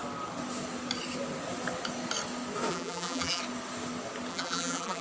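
A metal fork clinking and scraping against a plate of rice and fried chicken, several short separate clicks, over a steady low hum of room noise.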